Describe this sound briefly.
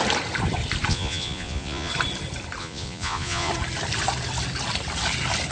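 Bare feet splashing and sloshing through shallow rainwater on concrete, with irregular small splashes and water trickling.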